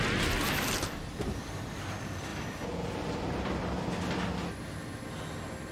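Tractor-trailer truck driving at speed on a highway: a loud, steady rumble of tyres on the road and engine drone. It is loudest in the first second and eases off gradually.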